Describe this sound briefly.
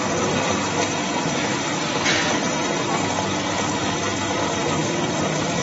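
Aquarium pump running with a steady low hum.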